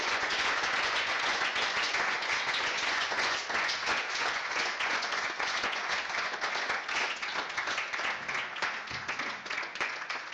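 Audience applauding: dense clapping from many hands, thinning a little near the end.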